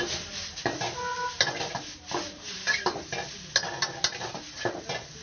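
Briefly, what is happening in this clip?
Stir-fried noodles and vegetables sizzling in a steel wok while a metal wok ladle stirs and tosses them. The ladle scrapes the wok and strikes it in sharp, irregular clangs.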